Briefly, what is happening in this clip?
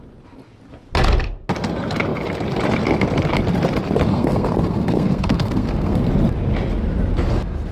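Scattered knocks and thumps of a door and luggage being handled.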